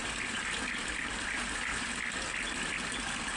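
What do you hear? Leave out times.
Birds in an aviary chirping and calling.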